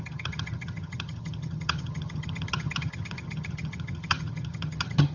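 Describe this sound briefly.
1938 Willcox & Gibbs motorized chainstitch sewing machine running: a steady motor hum under fast, even clicking of the needle mechanism.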